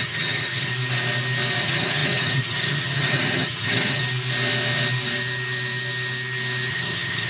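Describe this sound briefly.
Belt grinder running while a steel hammer head is pressed against its abrasive belt and ground.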